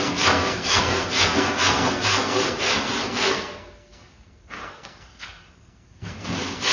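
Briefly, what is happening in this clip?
Hand saw ripping down the grain of a timber rafter to cut a bridle-joint cheek, in quick, even back-and-forth strokes.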